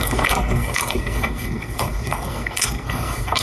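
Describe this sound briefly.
A person chewing a mouthful of a soft biscuit-wrapped sausage, egg and cheese roll-up, faint, with scattered small mouth clicks.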